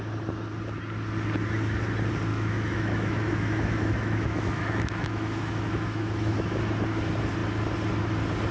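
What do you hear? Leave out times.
Mercury outboard motor running steadily at speed while towing, a constant low hum, over the rush of the boat's wake and wind on the microphone.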